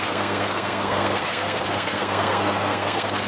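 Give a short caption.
Gyroplane in flight: wind rushing over the microphone over the steady drone of its engine and propeller.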